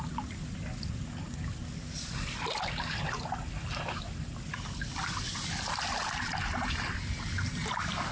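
Legs wading through shallow muddy water in a flooded rice paddy: faint sloshing and splashing in short bursts every couple of seconds, over a low steady rumble.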